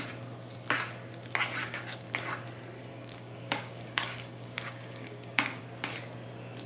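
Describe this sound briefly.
Metal spoon stirring thick, ground urad dal batter in a glass bowl, the spoon clicking and scraping against the glass at irregular intervals over a steady low hum.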